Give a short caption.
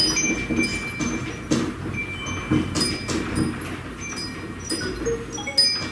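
Hanging metal wind chimes tinkling over and over, many light strikes with clear high ringing tones, as the earthquake's shaking keeps them swinging. A low rattling sits under the ringing.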